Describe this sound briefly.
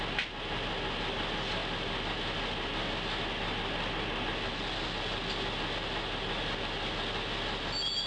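Steady interior noise of a moving city bus: running gear and road noise with a constant low drivetrain hum.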